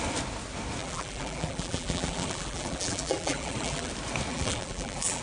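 A metal spoon scraping sticky honey out of a glass jar into a saucepan: faint, with a few light clicks of spoon on glass and one sharper click near the end.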